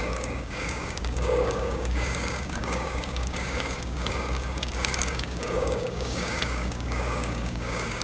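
Heavy, rhythmic breathing of a cyclist riding, about one breath a second, over a steady low rumble from the ride and a few small ticks.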